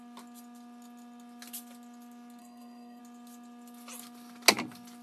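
Steady electrical hum with faint scattered ticks, and a single sharp knock near the end as tools are picked up and set down in the garage.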